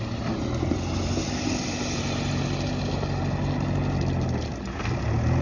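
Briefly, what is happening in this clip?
JCB 3DX backhoe loader's diesel engine working under load, its pitch rising and falling as the front bucket scoops and lifts crushed stone.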